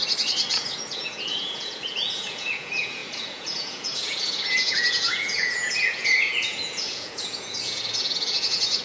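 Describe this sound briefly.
Songbirds singing in the riverside trees, several overlapping songs of quick chirps, short glides and rapid trills, over a steady background hiss.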